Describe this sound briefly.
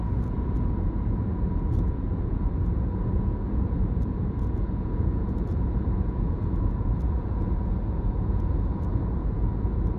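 Steady road and tyre noise of a car travelling at freeway speed, heard inside the cabin, with a steady high tone over it.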